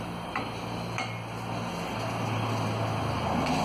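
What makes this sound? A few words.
engine stand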